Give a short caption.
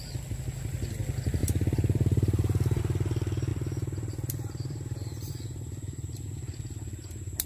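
A vehicle engine passing by.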